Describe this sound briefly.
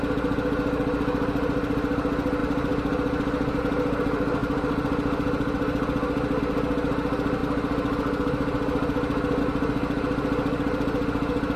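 Two-stage reciprocating air compressor running steadily.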